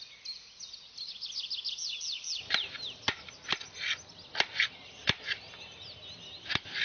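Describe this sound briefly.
Sharp knocks of a cleaver chopping on a wooden cutting board, coming singly and in quick clusters, with birds chirping steadily throughout.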